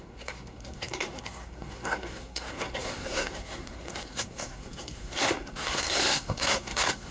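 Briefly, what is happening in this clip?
Corrugated cardboard mailer being torn open by hand: scattered crackling and rustling.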